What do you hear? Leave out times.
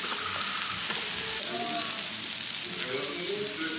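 Meat sizzling on a hot grill.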